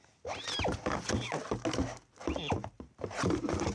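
A child making horse noises with her own voice for a toy horse that bolts: a run of whinnying, huffing vocal sounds that starts about half a second in, mixed with sharp knocks and rustles as the toy and cardboard stable are handled.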